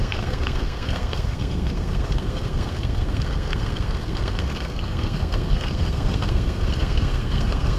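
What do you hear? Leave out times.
Wind rumbling on the microphone of a moving mountain bike, with a steady scatter of crackles from the tyres rolling over a rough track.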